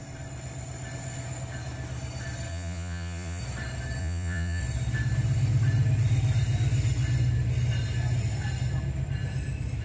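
Diesel locomotive passing at close range hauling a train of tank wagons, its engine rumble building to its loudest about five and a half seconds in as it goes by, then the wagons rolling past. Short high squeals from the wheels on the curve come and go throughout.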